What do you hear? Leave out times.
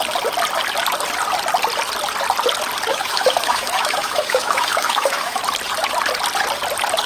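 Small shallow brook babbling over stones: a steady, close trickling and gurgling of running water.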